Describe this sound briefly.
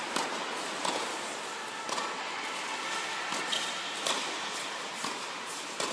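Tennis ball hit by a racket and bouncing on a hard indoor court during a rally.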